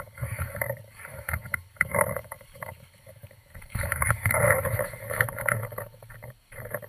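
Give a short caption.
Muffled rumble and rustle of walking with an action camera in its housing on a paintball marker: footsteps on a dirt trail and gear jostling, swelling and fading with each stride. A few sharp clicks come through.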